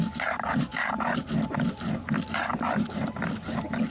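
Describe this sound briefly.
Stone muller rubbed back and forth on a flat grinding stone (sil-batta), crushing cumin seeds.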